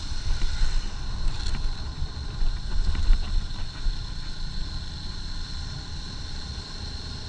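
Motorcycle riding along at speed, its engine running steadily beneath heavy wind buffeting on the bike-mounted camera's microphone. The buffeting swells about half a second in and again around two and a half to three and a half seconds in.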